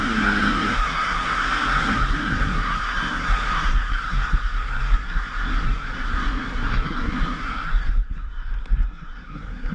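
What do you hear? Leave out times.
KTM 350 EXC-F four-stroke single-cylinder dirt bike engine running hard, its revs rising and falling with the throttle and gear changes.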